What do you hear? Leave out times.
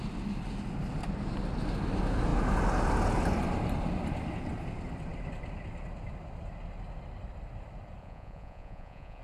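Train of passenger coaches hauled by Class 47 diesel locomotives running past, a steady diesel engine note with rumble of wheels on rail.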